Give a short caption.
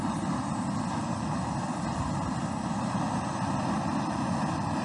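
Steady vehicle engine and road noise, a motor vehicle driving.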